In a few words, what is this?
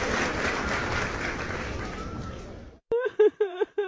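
applause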